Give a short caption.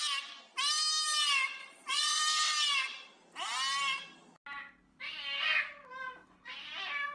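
Cats meowing and yowling loudly: distress calls from cats being restrained for an injection.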